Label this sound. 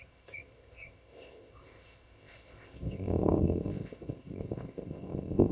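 golf club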